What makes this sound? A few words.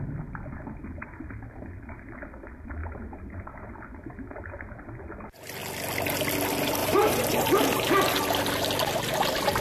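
fountain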